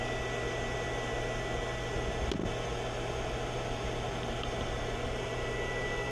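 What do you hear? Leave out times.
Steady electrical hum and a thin, high, unchanging whine from a running HHO cell pulse circuit with its cooling fan.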